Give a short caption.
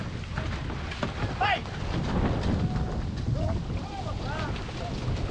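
Wind rumbling on the microphone over splashing water from outrigger canoe paddle strokes, with scattered short shouts from the crew.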